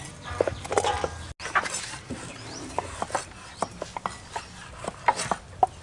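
Several knives chopping red chilies on wooden chopping boards: quick, irregular knocks of blade on wood, some overlapping.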